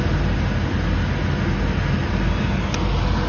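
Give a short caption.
Diesel freight locomotive approaching with its engine running as a steady low rumble.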